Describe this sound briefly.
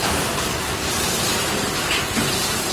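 Heavy rain falling outside, a steady rushing hiss.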